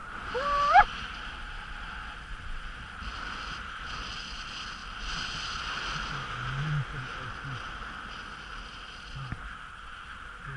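Skis sliding and scraping over snow in a steady hiss. About half a second in, a short, loud cry rises in pitch.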